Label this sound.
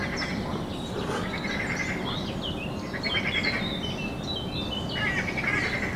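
birds and frogs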